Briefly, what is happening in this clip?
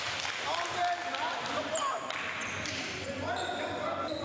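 Live sound of an indoor basketball game: a basketball bouncing on a hardwood court, with players' shouts and calls echoing in the gymnasium.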